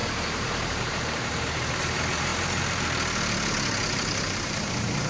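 Intercity coach's diesel engine running steadily at low speed close by, a constant low hum.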